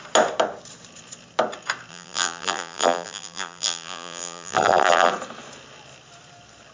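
Metal clinks of a wrench working an engine coolant temperature sensor loose: a dozen or so sharp, irregular clicks, then a longer clattering scrape about four and a half seconds in.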